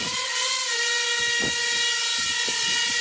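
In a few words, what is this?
drone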